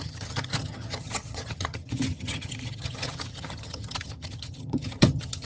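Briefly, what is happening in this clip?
Paper banknotes handled by hand: folded bills crinkling and rustling in a steady run of small crackles as they are straightened out and sorted into piles.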